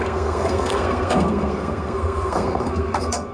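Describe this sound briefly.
Ultrasonic cleaning tank running with a steady buzzing hiss of hot cleaning fluid as a Honda VFR400 (NC30) carburettor body is lowered in. Liquid sloshes, and there are a few metal knocks of the carb against the tank.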